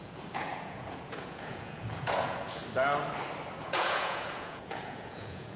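Squash rally: the rubber ball is struck by rackets and cracks off the court walls about six times, the loudest hit about four seconds in, each ringing in the enclosed court. A short squeak comes about halfway through.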